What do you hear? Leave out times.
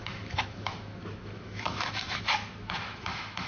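Kitchen knife tapping and scraping on a plastic cutting board as a mackerel is cleaned.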